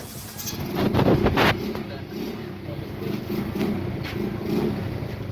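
A short loud burst of rustling noise about one and a half seconds in, followed by a steady low drone of a running engine in the background.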